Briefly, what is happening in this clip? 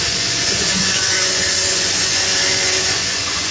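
A metal ridged grill pan being scrubbed clean: a steady rubbing noise.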